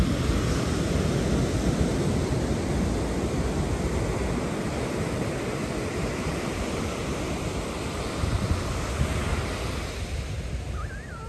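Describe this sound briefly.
Ocean surf breaking and washing up on the beach in steady, rolling surges, with wind buffeting the microphone.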